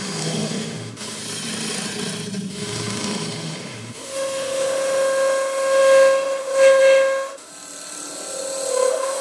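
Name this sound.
wood lathe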